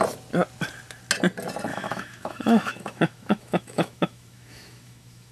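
Slotted metal spatula clattering and tapping against a glass light bulb and the microwave's metal floor while prying at the bulb, which is stuck fast. A loud clatter comes first, then a string of sharp clinks and knocks that stop about four seconds in.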